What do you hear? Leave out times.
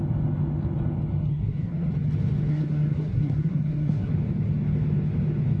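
Inside the cabin of a Boeing 737-800 taxiing, its CFM56-7B jet engines running at low power: a steady low hum over an even hiss.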